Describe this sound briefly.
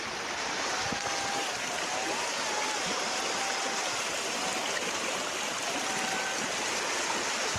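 Muddy stream swollen by heavy overnight rain, rushing and churning along its banks in a steady, continuous wash of water noise.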